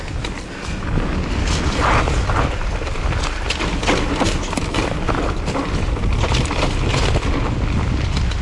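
Wind rumbling on the microphone while a mountain bike rattles over rough trail, with frequent sharp knocks and clatters. It gets a little louder about half a second in.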